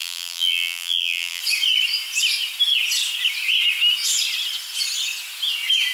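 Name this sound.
bird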